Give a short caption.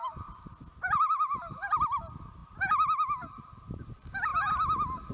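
Common loons calling.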